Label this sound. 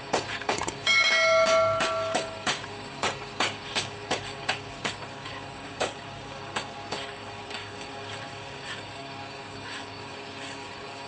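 clay cutter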